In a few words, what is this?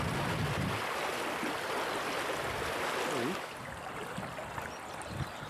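river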